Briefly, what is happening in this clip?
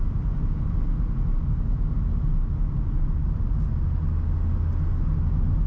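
Renault Trafic van on the move, a steady low rumble of engine and road noise.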